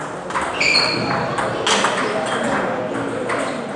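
Table tennis ball clicking off paddles and table in a rally, with a short ringing ping about a second in, over a steady murmur of voices and play at other tables echoing in a large hall.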